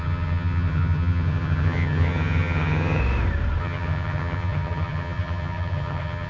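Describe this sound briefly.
Yamaha XT1200Z Super Ténéré's parallel-twin engine running steadily, heard close up from the bike.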